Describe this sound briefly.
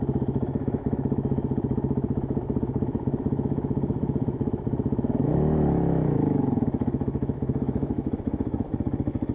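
Honda CRF dirt bike's single-cylinder four-stroke engine ticking over.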